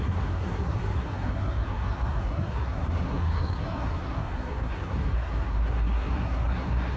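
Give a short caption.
Steady low outdoor rumble with a light hiss above it.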